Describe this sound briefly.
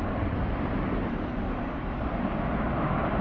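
Airbus A330 twin jet engines at takeoff thrust through the takeoff roll, liftoff and climb-out. Early on a high whine sits over the steady engine noise.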